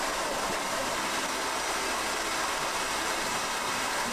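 Handheld hair dryer blowing steadily, drying wet hair.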